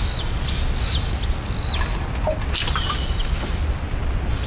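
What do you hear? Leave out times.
Paddle strokes beside a small wooden boat: irregular splashes and trickling drips of water. Two sharp knocks.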